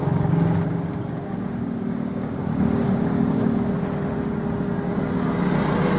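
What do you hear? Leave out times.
Small boat engine running steadily with a fast, even putter.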